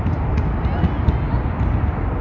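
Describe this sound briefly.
Steady low rumble of wind on the microphone, with faint distant voices of players and spectators and scattered light clicks.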